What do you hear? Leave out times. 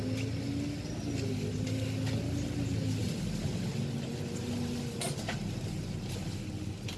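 City bus heard from inside the cabin: engine and drivetrain running as it gets under way.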